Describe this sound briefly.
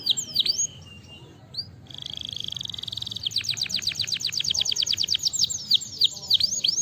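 Canary singing.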